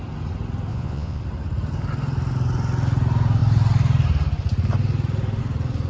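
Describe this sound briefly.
Road traffic.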